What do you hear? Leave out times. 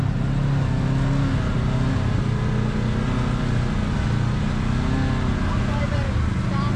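Kawasaki KRX side-by-side's engine running steadily at low revs, with a constant low hum and a slight waver in pitch.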